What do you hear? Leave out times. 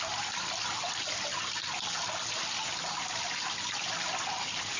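Kitchen faucet running onto cooked noodles in a stainless-steel colander as they are rinsed by hand in cold water, a steady splashing of water.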